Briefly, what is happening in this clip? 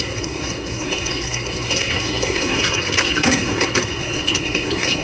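Dishes and metal cutlery clinking and clattering as they are washed by hand in a stainless steel sink, with several sharp, louder clanks as pieces are knocked together or set down.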